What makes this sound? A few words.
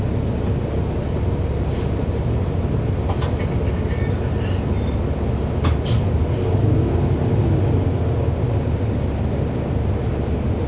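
bus engine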